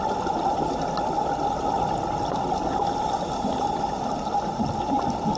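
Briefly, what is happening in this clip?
Underwater ambience heard through a camera housing: a steady, muffled rush of strong current.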